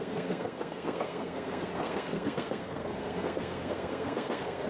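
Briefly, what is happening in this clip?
Twilight Express Mizukaze (Kiha 87 series diesel-electric hybrid train) running along the track, heard from its open rear observation deck: a steady engine hum with wheel clicks over the rail joints.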